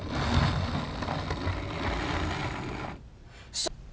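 Old Hornby HST power car's original ringfield motor running the model locomotive along the track, a steady mechanical run that stops about three seconds in as the loco comes to a halt. Unserviced for some 10 to 15 years, it runs a little on the rough side but is fairly quiet for a ringfield motor.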